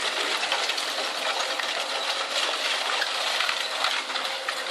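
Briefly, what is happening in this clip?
Zato Blue Devil twin-shaft shear shredder running, with shredded steel scrap clattering and clinking continuously as it spills from the discharge chute onto the pile.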